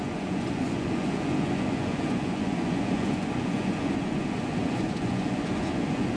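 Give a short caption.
Steady low rumble of a vehicle's engine and road noise heard from inside the cab as it moves off slowly under light throttle.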